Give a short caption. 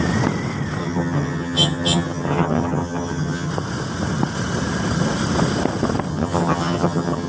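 Motorcycle running steadily along a road, its engine noise mixed with wind and road rush.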